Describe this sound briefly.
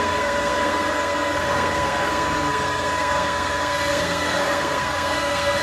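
Manual metal lathe running with a steady gear whine from its headstock.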